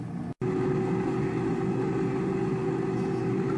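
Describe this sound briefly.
Air fryer's fan running with a steady hum and a held whine.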